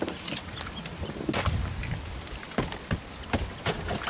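Scattered sharp knocks and taps on a wooden fishing boat's deck as the hand-line catch of snapper is handled, about half a dozen in all, irregularly spaced. The loudest comes a little under one and a half seconds in.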